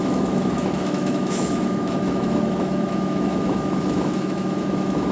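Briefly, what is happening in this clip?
Running noise of a suburban electric train heard from inside the carriage as it pulls into a station.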